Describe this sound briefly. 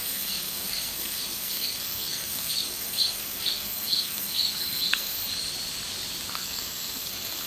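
Summer insect chorus.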